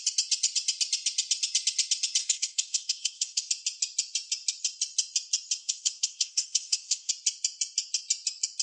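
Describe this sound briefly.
Lovebird ngekek in the 'konslet' style.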